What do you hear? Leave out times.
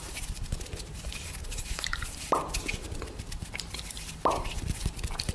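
Close-miked ASMR mouth sounds: a string of separate wet pops and clicks.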